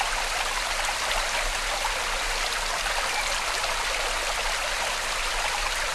Forest stream New Zealand 02
Forest stream New Zealand
water, field-recording